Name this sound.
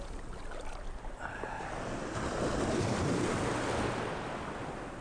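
ocean waves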